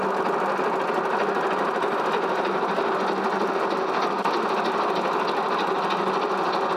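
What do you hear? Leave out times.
Cine film projector running: a steady mechanical whirr and clatter from its motor and film transport.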